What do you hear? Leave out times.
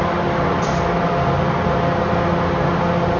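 Steady hum and rushing air of a spray paint booth's ventilation running. It holds at one level throughout, with a few constant hum tones under the rush.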